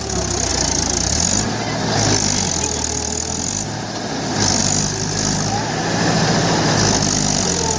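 Mahindra tractor's diesel engine working hard as it pulls a loaded trailer through deep mud, its revs rising and falling several times.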